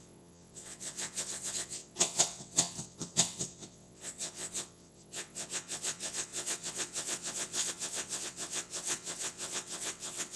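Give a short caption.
Hand-operated metal flour sifter being worked, making a fast, steady run of clicks as flour is sifted through its mesh.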